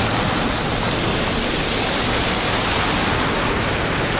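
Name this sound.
ocean waves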